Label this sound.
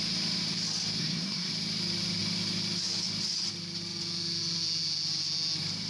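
excavator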